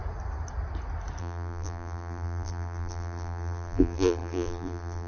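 Small wood fire in a tin-can hobo stove, crackling with sparse, faint pops over a steady low rumble. There is a single knock about three and a half seconds in.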